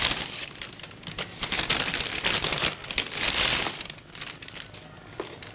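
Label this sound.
paper bag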